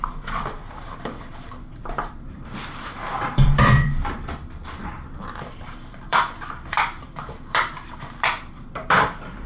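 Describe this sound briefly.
Handling a hockey card box and its packaging.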